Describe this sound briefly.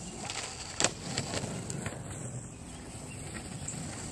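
Flexible longboard's wheels rolling on asphalt, a steady rumble.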